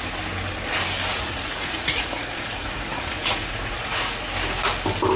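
Mutton sizzling as it fries in a stainless steel kadai, while ground masala powder is tipped in from a steel bowl, with a few sharp clinks and scrapes of a steel spoon against the metal; the loudest clink comes a little past halfway.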